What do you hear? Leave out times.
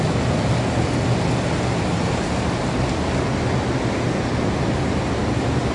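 Standard gauge model trains running on the layout's metal track, giving a steady, even rumble-and-rush of wheels and motors with no breaks.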